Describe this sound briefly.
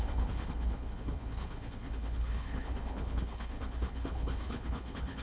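The hard red end of a pencil eraser rubs pastel off paper in quick, repeated short strokes, making a soft continuous scratching as the colour is lifted back to bare paper.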